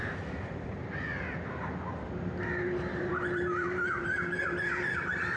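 Bird calls: short harsh caw-like notes, then a quick, wavering call over the last two seconds. A faint steady hum runs underneath from about halfway through.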